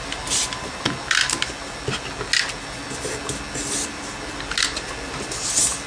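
A handful of short sharp clicks, a second or more apart, from an adhesive tape runner and small cardstock circles handled on a paper-crafting work surface.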